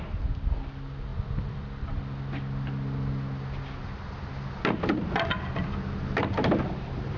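Sharp wooden knocks and cracks of a deck railing's balusters being struck and forced loose: one blow just after the start, then a quick run of several about four and a half seconds in and a few more about a second later. A steady low hum runs underneath.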